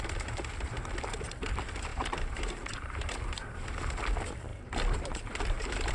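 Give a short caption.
Mountain bike riding fast down a dirt forest trail, heard from a camera on the bike: wind buffeting the microphone as a low pulsing rumble, tyres running over dirt and roots, and frequent sharp knocks and rattles from the bike over bumps.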